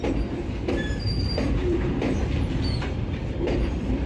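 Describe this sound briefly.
A freight train of covered goods wagons rolling past at close range. Its steel wheels give a steady rumble on the rails, with repeated clacks as they cross rail joints and a few brief, high wheel squeals.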